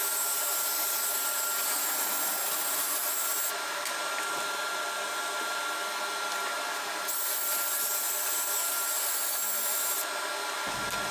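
Shop vac running steadily on suction, with a constant high whine. Over it, a louder rasping scrub of the LintEater rotary brush being spun by a cordless drill inside the dryer vent pipe; it stops about three and a half seconds in, starts again about seven and a half seconds in, and stops once more near the end.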